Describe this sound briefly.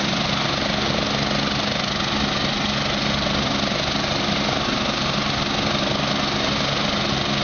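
Twin-turbine BK-117 helicopter running on the ground with its main rotor turning. It makes a steady high turbine whine over a low hum, with no change in pitch or level.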